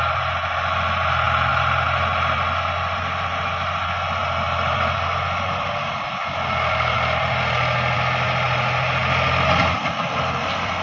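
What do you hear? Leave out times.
Ford 4610 tractor's diesel engine running steadily under load as it pulls a heavily overloaded trolley.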